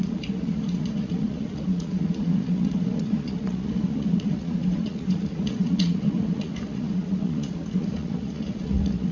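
Steady low ambient hum from a background soundscape track, with scattered small clicks and ticks, the sharpest about five and a half seconds in.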